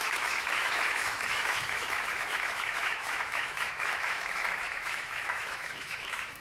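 Audience applauding, steady for about seven seconds and then dying away, with a few last claps near the end.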